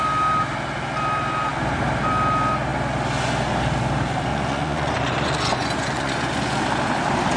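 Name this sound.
reverse alarm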